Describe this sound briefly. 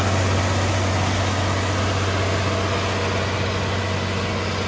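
Heavy diesel engine of road-building machinery running steadily with a deep hum.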